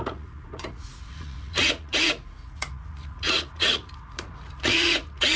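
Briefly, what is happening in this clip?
Cordless drill driving a long screwdriver bit into a tight seat-mounting bolt, its motor whirring in about six short bursts, the last two longest.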